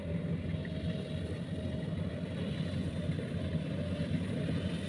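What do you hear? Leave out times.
Combine harvester running steadily while cutting rice.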